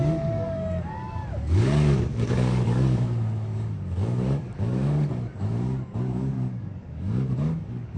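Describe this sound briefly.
Race truck engine revving up and down over and over.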